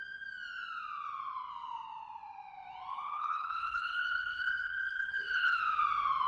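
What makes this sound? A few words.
siren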